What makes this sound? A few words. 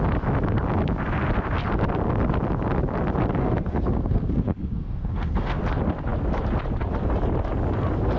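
wind noise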